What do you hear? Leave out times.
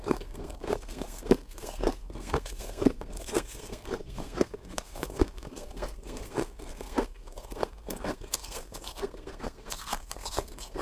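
Close-up crunching and chewing of mouthfuls of freezer frost: a dense, steady run of crisp crunches.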